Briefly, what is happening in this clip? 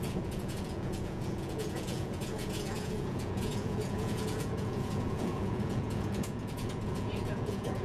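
A 2012 NABI 416.15 transit bus heard from its back seats while under way: the rear diesel engine drones steadily.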